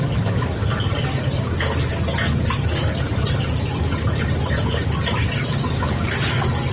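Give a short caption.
Aquarium top filter's return water splashing and trickling steadily into the tank, with fine bubbling crackle over a steady low hum.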